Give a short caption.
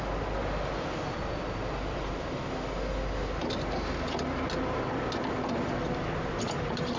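Ink cartridge being handled and pushed into the carriage of an HP DeskJet Ink Advantage 3835 printer: a run of sharp plastic clicks and taps over a steady low hum, with a deep rumble earlier on.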